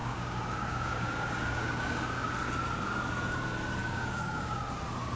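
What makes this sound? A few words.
fire truck siren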